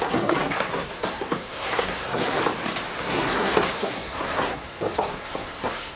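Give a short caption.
Clothes and bedclothes rustling irregularly as a person undresses and gets onto a bed.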